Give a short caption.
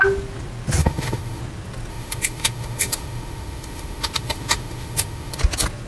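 Small, irregular clicks and ticks of a thin metal pick working at a mobile router's circuit board and display connector.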